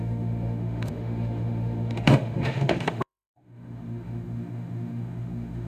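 A steady low hum with two sharp clicks about two and two and a half seconds in. The sound cuts out briefly just after the clicks, then the hum carries on.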